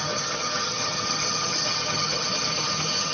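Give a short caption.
Jet 20-inch bandsaw running a carbide-tipped Laguna Resaw King blade, resawing a slab off a dogwood log: a steady motor hum with the cutting noise of the blade in the hardwood.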